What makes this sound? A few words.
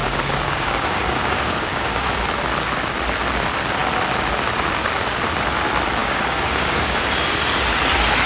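rain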